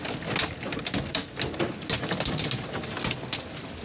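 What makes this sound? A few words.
hail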